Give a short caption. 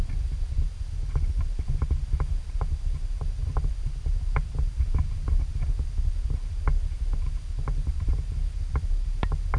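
Low, steady rumble of wind buffeting the camera microphone.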